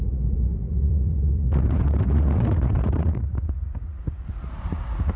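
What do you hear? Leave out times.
Motorcycle engine running while riding, with wind rushing over the microphone.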